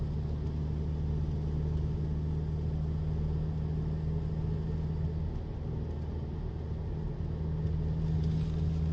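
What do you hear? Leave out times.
Steady low drone of a car's engine and tyres heard from inside the cabin while driving at a constant cruising speed.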